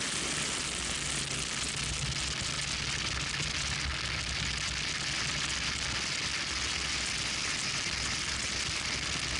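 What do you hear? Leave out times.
A BMW 1M at track speed, heard from a camera mounted outside on its front left fender: steady wind rush over the microphone and tyre and road roar, with the car's twin-turbo inline-six running underneath.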